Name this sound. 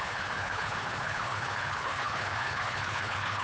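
motorcycle engine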